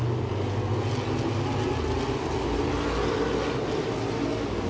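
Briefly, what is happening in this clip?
A pack of pure stock dirt-track race cars running around the oval, many engines at once, their pitch rising and falling as the cars power down the straights and lift for the turns.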